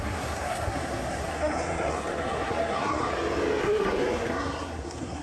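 Foam cannon's blower running steadily as it sprays foam, a continuous even rush of air, with people's voices faintly in the background.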